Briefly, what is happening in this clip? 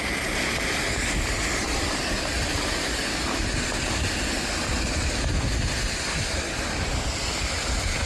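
A shallow creek running over rocks: a steady rush of flowing water whose tone shifts a few times. A low rumble of wind on the microphone runs underneath.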